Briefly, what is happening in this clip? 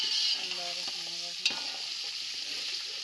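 Chicken wings sizzling in hot ghee in an aluminium pot while a metal spatula stirs them, scraping and knocking against the pot a few times; the masala is being fried (bhuna) before water goes in.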